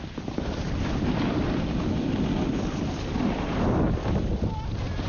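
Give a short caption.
Wind rushing over the microphone of a camera moving fast down a slope, mixed with the scrape of edges carving on packed, groomed snow.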